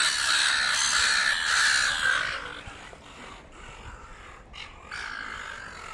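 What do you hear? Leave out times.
Silver gulls squabbling, calling over and over in short calls in quick succession.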